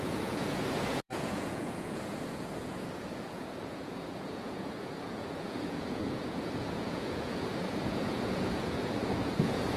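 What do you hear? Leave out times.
Heavy storm surf crashing against a rocky shore and a concrete breakwater.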